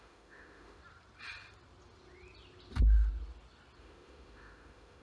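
Birds calling faintly, with one heavy thump about two and a half seconds in and a smaller knock near the end.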